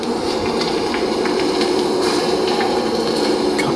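Steady faint hiss with a low electrical hum and a few faint ticks, from a handheld recorder playing back a recording as the listeners strain for a very, very faint voice.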